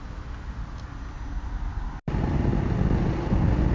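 Low, steady outdoor rumble with no distinct source, quiet at first, then louder after a brief cut to silence about two seconds in.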